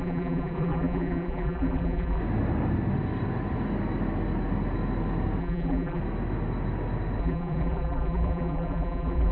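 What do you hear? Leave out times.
Dark ambient drone: a dense, steady low rumble with faint steady high tones held above it.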